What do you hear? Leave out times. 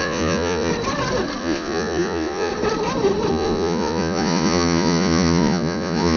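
Electric motor and gear drivetrain of a 1/10-scale RC crawler whining, its pitch rising and falling with the throttle.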